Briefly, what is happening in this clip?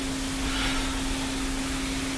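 A steady low hum, with faint rubbing strokes of a duster wiping a whiteboard clean.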